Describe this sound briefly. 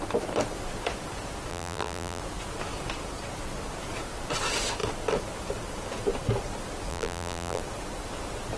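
Handling noise from posing a small plastic action figure: scattered light clicks and taps as its joints are moved and it is set down on its cardboard box.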